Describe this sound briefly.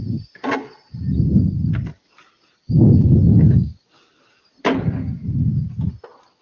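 A person breathing slowly and steadily close to a microphone.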